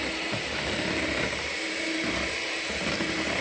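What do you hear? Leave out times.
Electric hand mixer running steadily, its beaters whisking thin pancake batter in a plastic bowl.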